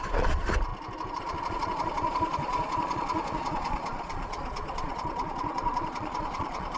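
Outrigger banca boat's engine running steadily under way, with a rapid, even beat and a steady whine over it. A couple of louder thumps come in the first second.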